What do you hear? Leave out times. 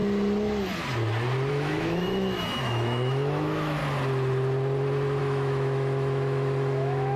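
Dodge Ram pickup's engine revving up and down in several surges during a burnout.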